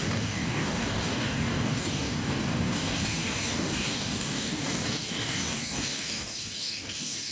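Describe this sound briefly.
Norfolk Southern double-stack intermodal freight train rolling past close by: a steady rumble of steel wheels on rail, with high, thin wheel squeal over it and a few sharp knocks from the cars.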